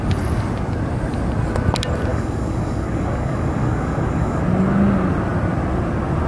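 Steady low outdoor background rumble with no clear single source, and a brief cluster of sharp clicks about two seconds in.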